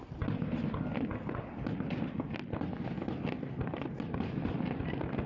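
Fireworks display: aerial shells and low-level fireworks going off in quick succession, many sharp bangs and crackles a second with no gap.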